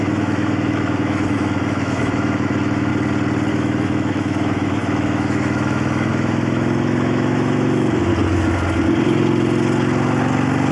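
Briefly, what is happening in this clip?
1965 Harley-Davidson XLCH Sportster's Ironhead V-twin running under way, with the valves clacking and the intake wheezing.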